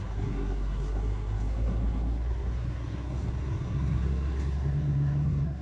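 Steady drone of a truck's engine and road noise heard from inside the cab while driving on the highway, dipping briefly near the end.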